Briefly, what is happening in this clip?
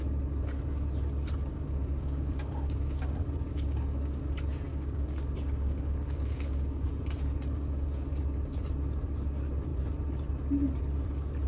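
Beef and octopus in sauce bubbling steadily in a hot grill pan, with scattered small clicks of chopsticks and the sounds of eating.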